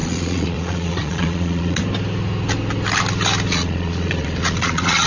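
Steel brick trowel scraping mortar across a concrete slab in a few short strokes, about three and four and a half seconds in, over a steady low engine hum.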